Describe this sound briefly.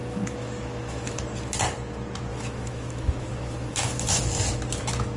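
Utility knife cutting and scraping through packing tape on a styrofoam box.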